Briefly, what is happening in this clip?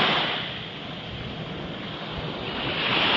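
Small waves washing up a pebble beach: two swells of surf hiss.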